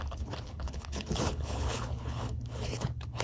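Comic books in plastic bags with backing boards being flipped through by hand in a cardboard comic box: a quick irregular run of crinkling plastic rustles and soft scrapes.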